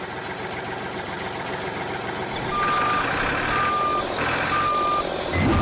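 Reversing alarm beeping, four even beeps about a second apart starting about three seconds in, over a steady mechanical running noise.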